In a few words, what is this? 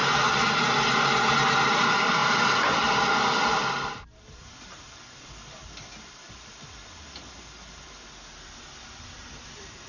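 steam locomotive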